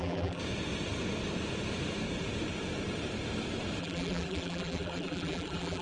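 Steady rushing of a fast-flowing mountain river.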